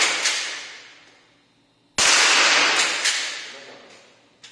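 A rifle fires once in a small indoor range, about two seconds in, with a long echoing decay. The echo of a shot fired just before is still dying away at the start. Sharp mechanical clicks follow each shot, as the action is worked to chamber the next round.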